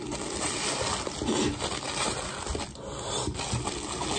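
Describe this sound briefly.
Thin clear plastic crinkling and crackling as it is crumpled and pulled apart by hand.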